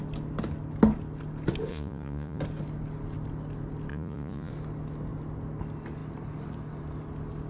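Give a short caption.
Metal tongs clinking and knocking a few times against a dark cooking pot as steak pieces are turned in their sauce, over a steady low appliance hum.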